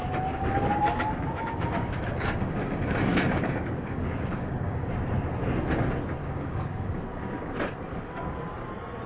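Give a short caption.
Tram running on its rails, heard from the driver's cab, with the electric traction drive whining and rising in pitch as it picks up speed.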